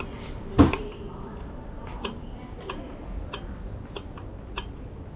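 Footsteps on a hard floor at an even walking pace of about three steps every two seconds, with one louder knock about a second in.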